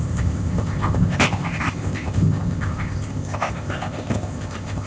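A dog panting close by in quick, noisy breaths that come in two bunches, over a steady low rumble.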